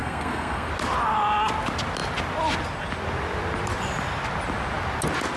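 Tennis rally: sharp pops of a tennis ball struck by rackets and bouncing on the court, several times a few seconds apart. A short high-pitched cry, the loudest sound, comes about a second in.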